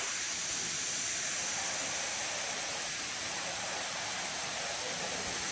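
Waterfall rushing steadily: the even roar of falling water striking rock.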